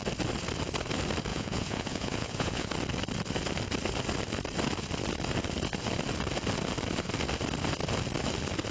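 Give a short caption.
Caterham Seven Academy race car's engine running hard under racing load, heard from an onboard camera on the open car, mixed with wind noise.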